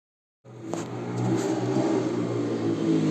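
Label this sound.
vehicle engine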